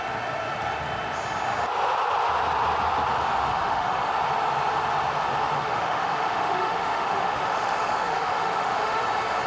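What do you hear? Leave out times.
A loud, steady drone of several held tones.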